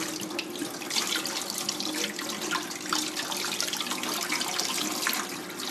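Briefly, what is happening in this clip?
Kitchen tap running in a steady stream onto a gutted fish held in the hands over a stainless steel sink, with water splashing as the fish is rubbed clean inside.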